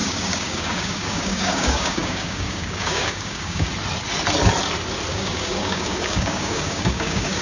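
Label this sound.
water splashing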